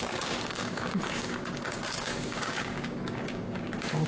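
Parchment paper crinkling and crackling under a silicone spatula as soft sweet potato dough is spread and smoothed on a baking sheet: a dense, irregular run of small crackles.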